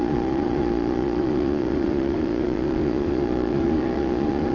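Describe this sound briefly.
R46 subway train standing in the station with its equipment humming steadily.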